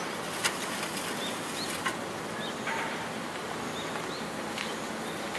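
Countryside ambience: short, scattered bird chirps over a steady background hiss, with two light knocks about a half and two seconds in.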